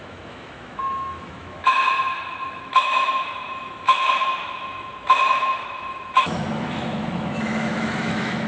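Five sharp metallic strikes about a second apart, each followed by a ringing note. A steady machine hum starts suddenly near the end.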